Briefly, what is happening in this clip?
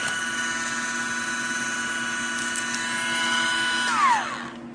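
Dremel 7700 cordless 7.2 V rotary tool running with a steady high whine.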